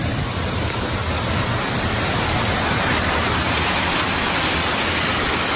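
Steady rush of a waterfall, its water sliding and splashing down a sloping rock face, growing gradually louder.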